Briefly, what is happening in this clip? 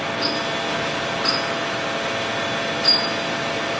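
Steady hum of a 1000-tonne hydraulic press and its machinery.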